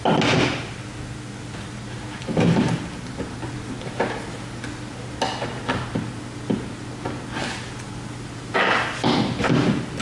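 Hands working small parts and wiring at a gel blaster's motor on a tabletop: scattered knocks and clicks, the strongest about half a second in, around two and a half seconds in, and in a cluster near the end.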